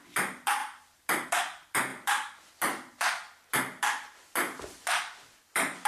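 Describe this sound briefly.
Table tennis rally.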